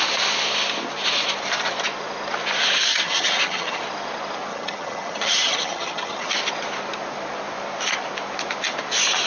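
A sheet of origami paper being folded and creased by hand: a few brief rustles as the paper is lifted and folded over, with scattered sharp little ticks as fingers press the creases flat.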